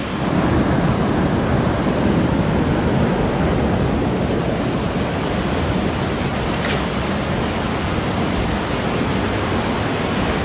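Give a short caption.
A fast-flowing rocky river rushing steadily over its rapids.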